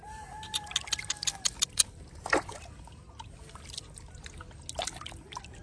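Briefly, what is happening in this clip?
Shallow water splashing and trickling in a woven bamboo basket as a hand stirs through it among koi and goldfish.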